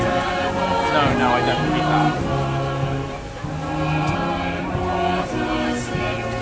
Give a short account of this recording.
Christmas in Trafalgar Square, London 2012. The whole ceremony crashed by a man with a different opinion about the celebration going on, shouting out his messages to the crowd. First a civilian and the salvation army followed him around the square then a police women on a horse. In the end a police car came and he gave up. Recorded with a Zoom H4n.